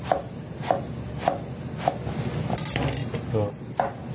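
Chef's knife slicing eggplant on a plastic cutting board. The blade knocks on the board in an even rhythm, a little under two strokes a second, and a bitter gourd is cut near the end.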